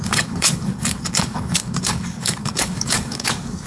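Knife blade chopping and slicing into a fresh bamboo shoot to strip off its sheaths: a quick, irregular run of sharp cuts, about three or four a second.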